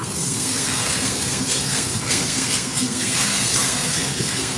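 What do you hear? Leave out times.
Handheld shower sprayer running, water spraying onto a standard poodle's coat in a bathtub.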